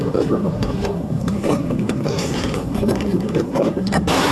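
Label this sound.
frying food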